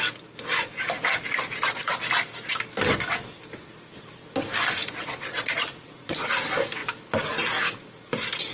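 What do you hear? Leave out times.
A utensil scraping and stirring scrambled eggs around a frying pan, in irregular rasping strokes with short pauses between them.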